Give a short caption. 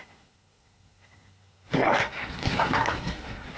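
Pit bull panting hard in its post-bath excitement: a few evenly spaced puffs, a short quiet spell.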